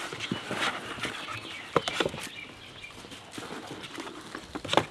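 Rustling and scrabbling of puppies' paws on dry leaves and a cardboard box as a litter of puppies comes out of the box, with scattered light clicks and a sharper knock about two seconds in and again near the end.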